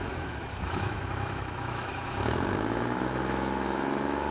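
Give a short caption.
Engine running.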